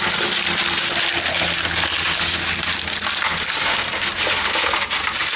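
Parchment paper and a thin aluminium foil pan crinkling and crackling as hands press and fold the paper into the pan, a busy irregular crackle that keeps going.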